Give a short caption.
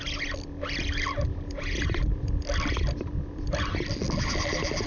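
Spinning reel being cranked in bursts while a hooked fish is reeled in.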